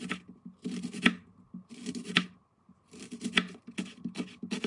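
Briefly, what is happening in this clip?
Chef's knife slicing an onion into rings on a wooden cutting board: repeated crisp cuts, each ending with a sharp tap of the blade on the board.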